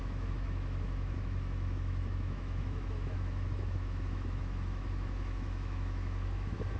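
Glass-bottom tour boat's engine running steadily under way, a low, even drone.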